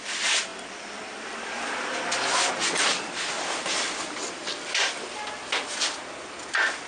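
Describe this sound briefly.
Wooden offcuts and boards being handled, stacked and set down, giving scattered sharp knocks and clacks of wood against wood and metal at irregular intervals.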